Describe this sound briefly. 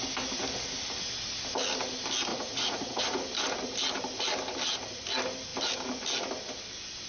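Socket ratchet wrench clicking as it turns a compressor mounting nut.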